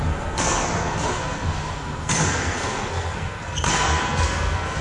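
Badminton rackets striking a shuttlecock back and forth in a rally: three sharp hits, about one and a half seconds apart, over a steady low rumble.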